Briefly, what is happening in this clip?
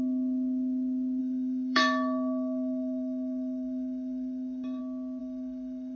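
Singing bowls ringing. A low tone wavers in slow pulses and fades away.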